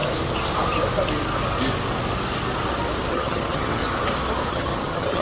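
Steady high-pitched insect chirring, like crickets, over faint outdoor background. A few faint clicks come through it, with one sharp click near the end.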